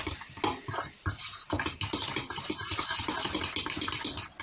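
A utensil stirring dry ingredients (flour and cocoa) in a mixing bowl: quick, repeated scraping and clicking against the bowl's sides.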